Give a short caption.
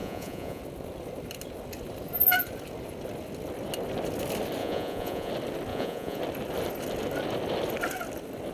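Mountain bike rolling along a dirt singletrack: a steady rumble of tyres on dirt with frame and chain rattle.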